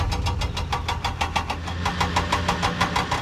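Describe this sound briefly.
Engine idling sound for the toy excavator: a steady low chugging made of rapid, evenly spaced knocks.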